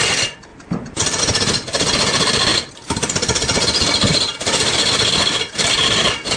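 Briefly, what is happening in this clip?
Turning tool cutting into red incense wood spinning on a large wood lathe.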